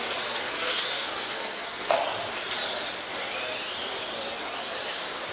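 Several electric stock RC off-road trucks racing on a dirt track: a high whine of their electric motors and gearing that rises and falls as they accelerate and brake. A sharp knock comes a little over one and a half seconds in.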